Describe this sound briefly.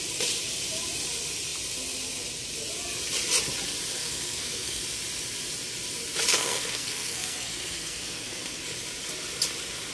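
Steady hiss of a stainless steel pot heating on the stove, with scattered light clicks and knocks as whole round scad are laid by hand into the pot over raw vegetables.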